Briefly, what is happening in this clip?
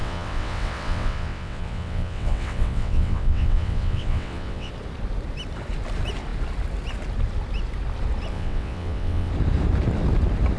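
Wind buffeting the microphone over choppy sea surf washing against a rocky shore.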